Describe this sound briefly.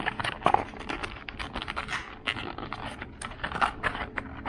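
Packaging being handled: crinkling and rustling with many light clicks and taps.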